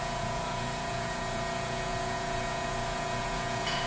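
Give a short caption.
Air-over-hydraulic ram's air-driven pump running steadily, a constant hum with hiss as it extends the ram on the tubing bender.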